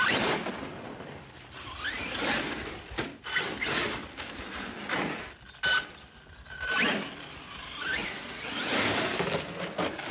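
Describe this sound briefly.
HPI Savage XL Flux electric RC monster truck driven in about a dozen short bursts of throttle, with brief high squeals among them. It is being run to test its newly replaced front ring and pinion.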